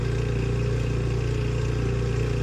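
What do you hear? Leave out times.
Small outboard motor on an inflatable boat running steadily at idle, at slow trolling speed.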